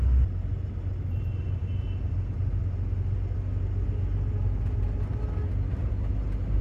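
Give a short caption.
Steady low rumble of a bus engine and road noise, heard from inside the driver's cabin while the bus drives through traffic.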